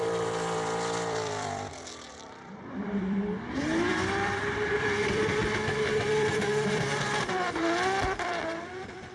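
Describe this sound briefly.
Turbocharged 2JZ straight-six of a Nissan Silvia S14 drift car held at high revs, its pitch rising and falling again and again as the throttle is worked, over the squeal and hiss of spinning rear tyres.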